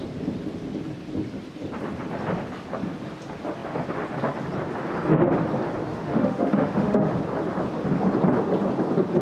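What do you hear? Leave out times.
Thunder rolling in deep, loud rumbles.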